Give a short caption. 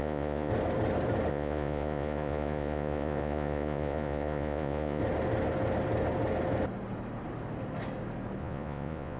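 Freight train noise: a loud, steady rumble with a constant whine.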